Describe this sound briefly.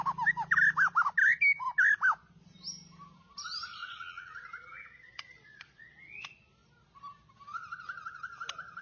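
White-rumped shama of the Bornean type (murai batu Borneo) singing in its cage: four loud bursts of rapid, rich whistled phrases that sweep up and down, with softer single whistles between them.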